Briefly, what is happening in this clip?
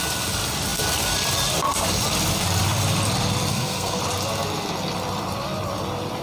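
Egg and drumstick-leaf omelette batter sizzling on a hot black iron tawa as it is poured and spread with a steel ladle.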